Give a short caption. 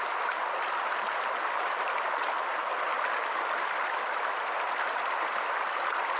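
Shallow rocky stream running over stones in small rapids: a steady rush of water with many small splashes and drips standing out from it.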